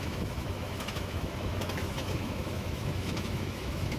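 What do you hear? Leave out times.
Miniature railway train running along its track: a steady low rumble and hum.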